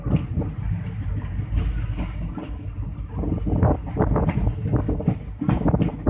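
Passenger train coach running along the track: a steady low rumble with irregular knocking and rattling from the wheels and coach body.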